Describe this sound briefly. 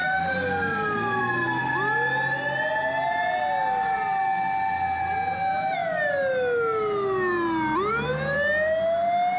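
Sirens of several Japanese fire engines, one a Hino Ranger, wailing together.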